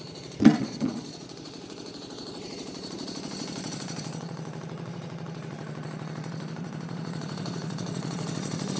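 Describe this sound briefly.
Portable bandsaw sawmill's engine running steadily as the blade cuts through a large log.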